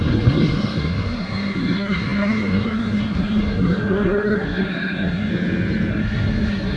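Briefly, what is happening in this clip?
E-flite Carbon-Z Cessna 150T electric RC airplane in flight: a steady whine from its motor and propeller over wind noise.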